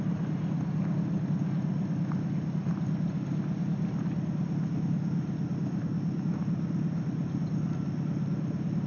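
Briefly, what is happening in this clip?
A steady low rumble, like an engine running at an even speed, with no change in pitch or rhythm. A faint high buzz of insects sits above it.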